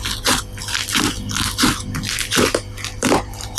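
Foaming slime being stretched, folded and pressed by hand, making a string of short sharp pops and clicks as air is worked into it, about two a second, the loudest near the end.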